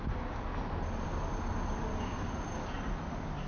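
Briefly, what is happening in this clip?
City street traffic: a steady wash of passing vehicles.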